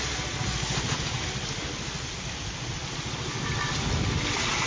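Wind buffeting the microphone, a gusty low rumble over the wash of sea waves, swelling briefly about four seconds in.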